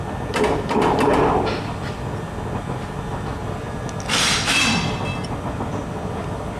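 Steel shaft being worked in the bore of a machined bronze rod eye, metal on metal. A cluster of clicks and scrapes comes about half a second in, then two louder metallic scrapes with a ringing edge around four seconds in, over a steady workshop hum.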